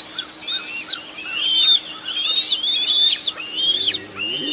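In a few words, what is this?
bald eagle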